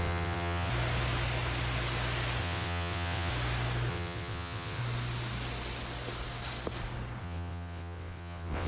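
A steady machine hum with a rushing noise, easing off shortly before the end.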